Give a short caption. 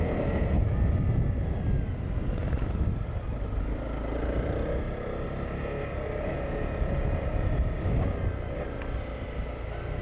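Honda CRF250L's single-cylinder four-stroke engine running at varying throttle on a rough dirt track, with heavy rumble and wind on the helmet-mounted microphone.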